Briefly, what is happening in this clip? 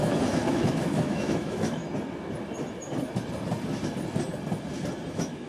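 Passenger train coaches rolling past on the rails with a steady low rumble, slowing down.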